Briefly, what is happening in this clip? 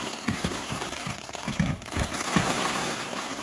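Thunder Blast 56-shot firework barrage cakes firing.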